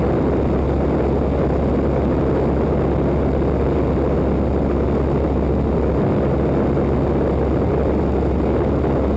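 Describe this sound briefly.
1940 Waco biplane in flight: its engine and propeller make a loud, steady drone, with rushing wind on the camera mounted out on the wing.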